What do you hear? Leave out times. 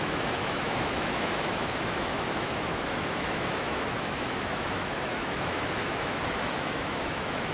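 Heavy Pacific Ocean surf breaking and foaming over shoreline rocks.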